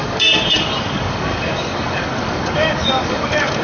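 A vehicle horn gives a quick double toot about half a second in, over the steady noise of street traffic and a crowd's distant chatter.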